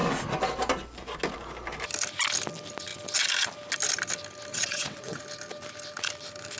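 Sheet-metal bottom cover plate of a 3D printer being handled and fitted into place: a scatter of short metallic rattles, clicks and scrapes.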